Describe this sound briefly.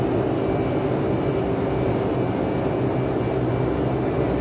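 Jet engine cabin noise of a Boeing 757-200 in flight, heard from inside the cabin at a window seat over the wing. It is a steady drone of engine and rushing air, with a constant hum of engine tones running under it.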